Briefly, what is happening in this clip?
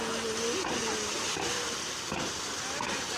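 Ground firework hissing and crackling as it sprays sparks.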